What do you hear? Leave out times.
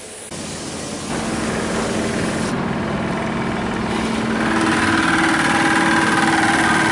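An engine running steadily with a hiss of machinery noise.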